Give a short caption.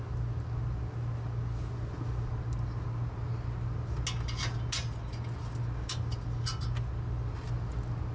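Steady low hum of a running vehicle.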